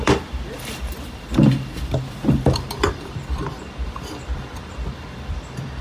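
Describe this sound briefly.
Handling noises: tools set down on a plastic table and brass chandelier parts handled.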